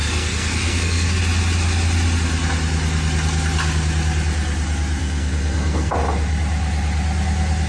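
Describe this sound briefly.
2011 Ram 1500's 5.7-litre Hemi V8, still on its stock mufflers, idling with a low rumble.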